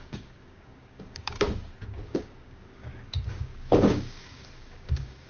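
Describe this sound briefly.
Irregular clicks and dull knocks from computer mouse and keyboard use on a desk, spaced unevenly.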